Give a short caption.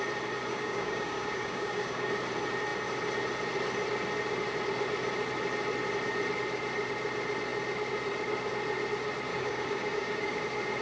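Metal lathe running, taking a facing cut across a cast aluminium disc: a steady machine sound with several constant tones from the lathe's drive.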